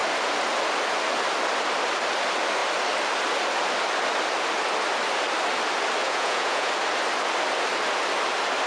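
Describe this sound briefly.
Shallow river running over a cobble bed: a steady, even rush of flowing water that does not change.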